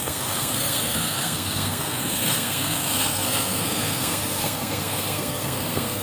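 Grated beetroot sizzling in a hot frying pan while it is stirred with a wooden spatula: a steady hiss as its moisture cooks off. One sharp click from the spatula a little after six seconds.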